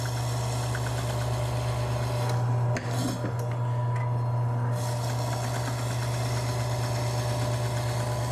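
A 10-inch 320-watt KWS electric meat slicer runs with a steady motor hum while its spinning blade rasps through a chicken breast that is still frozen. The carriage is pushed through in strokes, with a short break in the cutting noise about two and a half seconds in.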